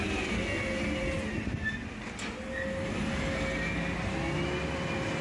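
Truck-mounted TLC T162 hydraulic crane slewing its boom: a steady mechanical whine with higher tones that waver up and down, over a low rumble.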